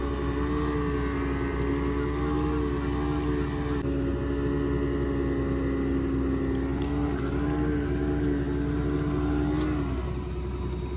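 A purse-seine fishing boat's engine and machinery running close by, a steady low rumble under a strong hum. The hum cuts out about ten seconds in while the rumble goes on.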